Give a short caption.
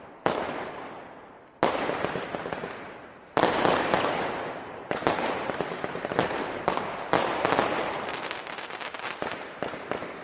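Consumer firework batteries (cakes) firing: a rapid series of shots and bursts, each with an echoing tail.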